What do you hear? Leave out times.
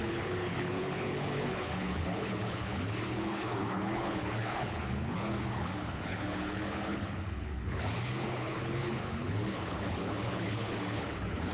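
Monster truck engines revving hard, the pitch rising and falling again and again as the trucks accelerate.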